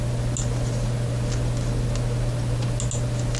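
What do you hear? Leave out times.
Typing on a computer keyboard: scattered single key clicks.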